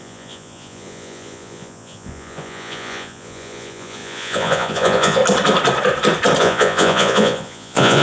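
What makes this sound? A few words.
handling noise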